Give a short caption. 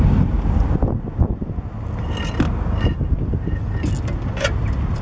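Scattered light clicks and rattles of a brake caliper being handled and hung from a thin plastic strap, over a steady low outdoor rumble.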